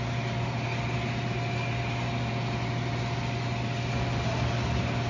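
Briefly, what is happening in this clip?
Model trains running on a large garden railroad layout.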